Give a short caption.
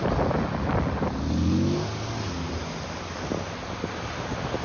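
Several high-performance sports car engines revving and accelerating hard, the engine note repeatedly climbing and dropping as they shift gears.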